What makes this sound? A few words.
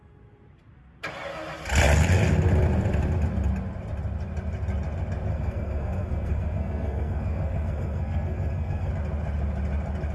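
truck exhaust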